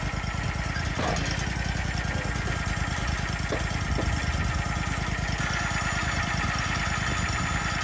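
Wood-Mizer LT40 Wide portable bandsaw mill running steadily, its engine giving a rapid low throb. A sharp knock comes about a second in, and two lighter clicks follow around three and a half seconds in.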